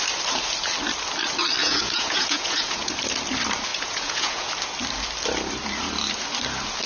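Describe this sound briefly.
Wild boars grunting while foraging on the forest floor, with frequent crackles and rustles of leaf litter and twigs.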